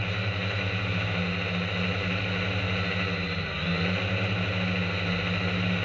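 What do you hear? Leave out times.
Quadcopter drone's electric motors and propellers running with a steady buzzing drone, heard close up from the camera mounted on the drone itself; the pitch shifts slightly as it manoeuvres.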